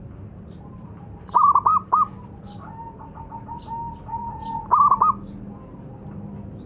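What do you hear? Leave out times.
Zebra dove (perkutut) singing.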